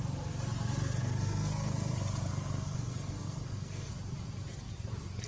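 Motor vehicle engine running, a low hum that swells about a second in and then slowly fades, as of a vehicle passing by.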